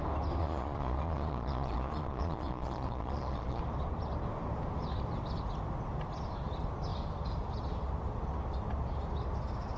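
Small birds chirping, many short high calls scattered throughout, over a steady low background rumble.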